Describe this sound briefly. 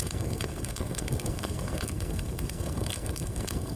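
Wood fire in a fire pit crackling, with sharp pops at irregular intervals over a steady low rumble.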